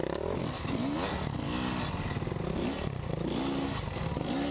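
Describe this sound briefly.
Yamaha YZ250 two-stroke dirt bike engine under hard riding, its pitch rising and falling over and over as the throttle is worked on and off.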